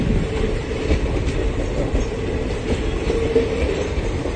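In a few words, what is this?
train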